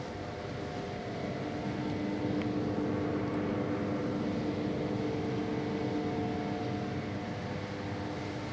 Sizewell Nuclear Power Station, Suffolk, UK - Sizewell Drones
Drones from Nuclear Power Station.
Telinga Parabolic stereo microphone. Dat recorder.